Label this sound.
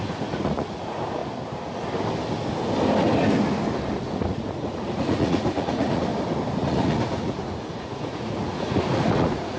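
passenger train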